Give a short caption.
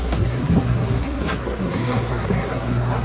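Boat engine running low and steady.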